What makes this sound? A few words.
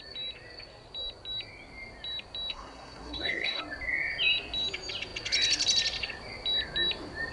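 drone controller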